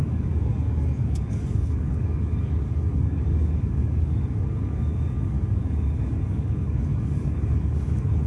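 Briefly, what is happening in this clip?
Cabin noise of an ATR 72 turboprop airliner on approach: the steady, loud low drone of its engines and propellers, with a faint steady whine above it.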